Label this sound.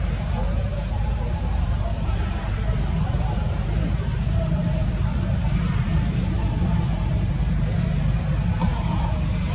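insects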